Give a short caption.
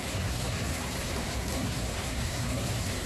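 Steady gentle rain falling.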